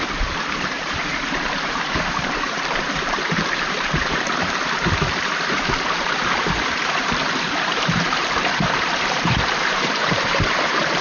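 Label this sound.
stream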